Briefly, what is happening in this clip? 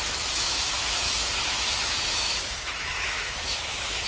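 Water spraying from a garden hose onto the soil of a raised bed: a steady hiss that swells a little now and then as the spray moves, watering in freshly planted seedlings.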